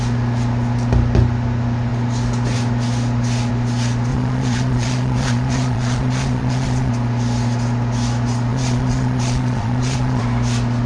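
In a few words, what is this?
reamer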